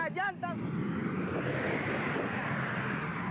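Jet engine noise from a Boeing 727 cargo plane passing very low overhead on its takeoff run, a loud rush that builds about half a second in and then holds steady.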